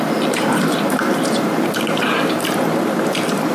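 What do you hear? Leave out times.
A person eating a mouthful of instant noodles.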